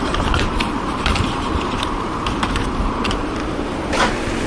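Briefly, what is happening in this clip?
Clear plastic blister packaging being handled: scattered sharp clicks and light crackles over a steady low hiss.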